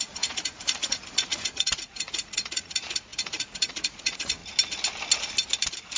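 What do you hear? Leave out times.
Antique belt-driven cast-iron feed mill grinding corn kernels: a dense, rapid, irregular clattering of grain and metal. The small stationary gas engine driving it by a flat belt runs underneath.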